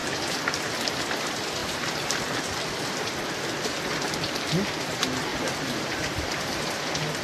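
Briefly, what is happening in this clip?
Steady rain falling on hard surfaces, a continuous hiss dotted with many small drop ticks.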